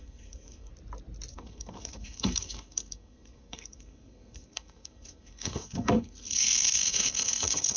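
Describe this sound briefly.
A knife blade cutting through a hard, crumbly bar of soap, giving crisp crunching and crackling strokes.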